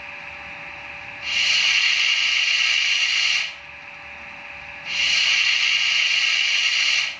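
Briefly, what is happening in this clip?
Sound decoder of a Piko H0 model of the DB class 115 electric locomotive, playing through its small speaker.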